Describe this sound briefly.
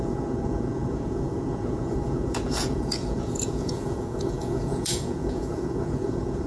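A few small, sharp clicks from folding knives being handled.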